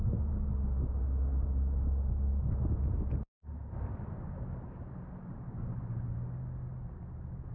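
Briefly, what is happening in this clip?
Pontoon boat's outboard motor running as the boat cruises, a steady low rumble.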